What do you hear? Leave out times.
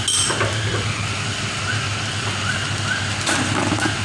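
Kitchen clatter at a gas stove.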